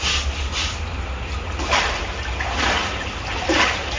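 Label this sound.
hoof trimming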